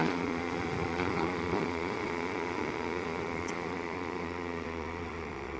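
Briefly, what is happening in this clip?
Heavy diesel engine of a Tata Hitachi EX200LC excavator running steadily at work.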